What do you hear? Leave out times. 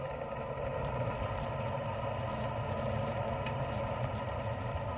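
Steady rush of wind and tyre noise on a bicycle-mounted camera's microphone while riding a road bike.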